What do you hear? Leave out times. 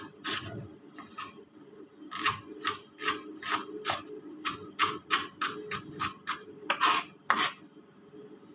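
Kitchen knife chopping onions on a cutting board.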